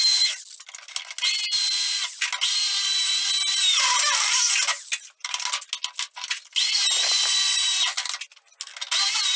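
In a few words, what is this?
electric drill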